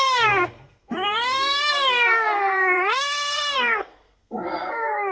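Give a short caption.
Calico cat screaming as a white cat pins it down by the scruff of the neck: a run of long, wavering yowls that rise and fall in pitch, with three short breaks for breath.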